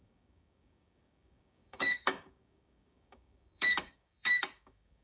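OCOO food dehydrator's control panel beeping as its buttons are pressed: one short high beep about one and a half seconds in, then two more about half a second apart near the end.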